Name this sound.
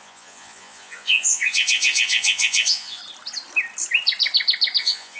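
songbirds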